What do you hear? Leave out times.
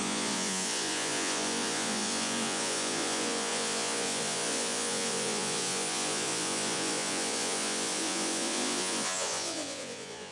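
Turbocharged diesel engine of a John Deere Pro Stock pulling tractor running at full power under load, with a steady high turbo whine above the engine note.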